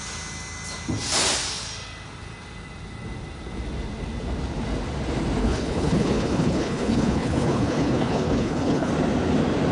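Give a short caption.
New York City subway train on the Franklin Avenue Shuttle pulling out of the station.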